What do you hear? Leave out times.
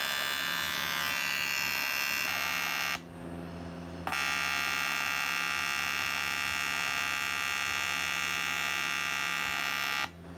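TIG welding arc buzzing steadily.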